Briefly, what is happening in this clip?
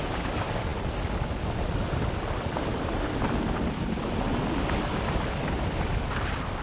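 Wind rushing over the microphone of a camera mounted on a hang glider in soaring flight.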